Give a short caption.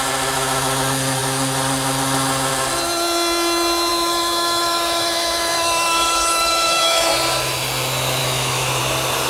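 Electric power tools shaping and smoothing a pine tabletop, one after another. An electric sander runs steadily.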